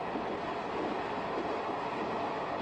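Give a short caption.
Shin-Keisei 200 series electric train with nose-suspended traction motors running on track, heard from the driver's cab.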